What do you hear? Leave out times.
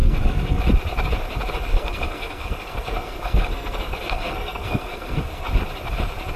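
Low wind buffeting and handling rumble on a GoPro strapped to a running dog's harness, with a quick run of thuds from its footfalls and the bouncing mount, and grass brushing past.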